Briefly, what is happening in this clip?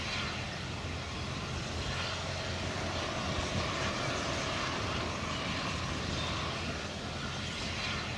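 Narrow-gauge railway train in motion: a steady running rumble of wheels on the track that keeps an even level throughout.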